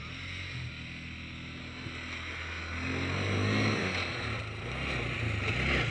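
Auto-rickshaw's small engine running as it drives up close, getting louder from about two and a half seconds in, its pitch shifting as it changes speed.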